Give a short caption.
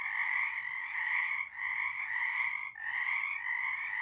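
A dense chorus of many frogs, their pulsing calls overlapping without a break.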